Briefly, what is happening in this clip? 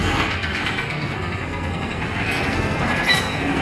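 Demolition machinery at work: a Volvo excavator digging into a concrete foundation and rubble, with steady clanking and grinding of metal and debris.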